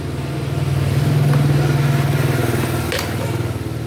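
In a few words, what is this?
motor vehicle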